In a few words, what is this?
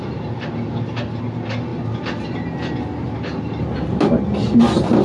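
handled objects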